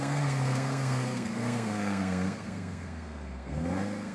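Off-road 4x4's engine revving hard under load as it climbs a steep, rutted dirt track. The revs hold high, sag and drop off about two and a half seconds in, then rise sharply again near the end.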